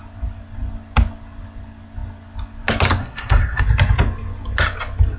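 Computer keyboard typing: a single key press about a second in, then a quick run of keystrokes from about three seconds in.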